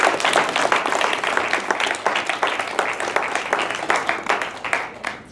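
Audience applauding, the clapping thinning out and fading away toward the end.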